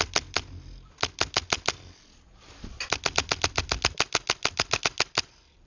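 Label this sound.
airsoft gun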